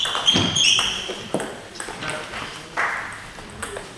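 Table tennis rally ending: sharp clicks of the ball off bats and table, with high squeaks of shoes on the sports-hall floor in the first second.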